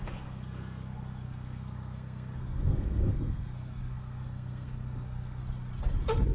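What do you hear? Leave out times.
A Saab 9-3 hatchback's engine idling steadily.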